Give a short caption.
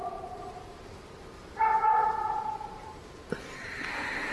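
Two drawn-out whining cries.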